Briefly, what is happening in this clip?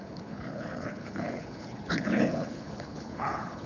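Six-week-old puppies play-fighting, giving a few short growls and yips.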